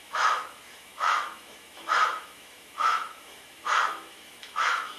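A person's short, forceful exhales during bicycle crunches, one with each twist, about one a second, six in all.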